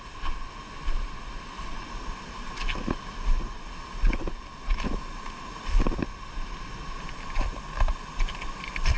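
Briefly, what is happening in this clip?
Small boat moving on water: a steady hum with many irregular knocks and splashes.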